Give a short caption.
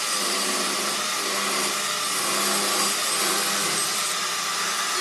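Benchtop table saw running and ripping a pine board lengthwise along the fence: a steady motor whine under the blade's cutting noise.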